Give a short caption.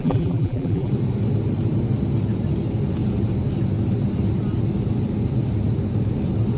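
Steady low rumble of an Airbus A330-300's jet engines and rushing air, heard inside the passenger cabin as the airliner descends toward landing.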